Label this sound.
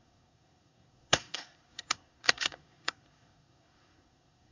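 rifle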